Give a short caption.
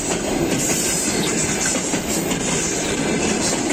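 Diesel-hauled passenger train approaching.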